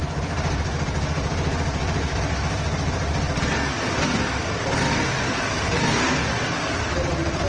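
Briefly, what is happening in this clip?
KTM 390 Adventure's 373 cc liquid-cooled single-cylinder engine running through its stock exhaust with a steady low thump.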